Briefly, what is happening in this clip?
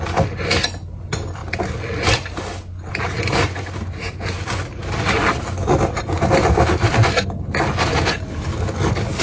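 Bread knife sawing through a crusty round loaf.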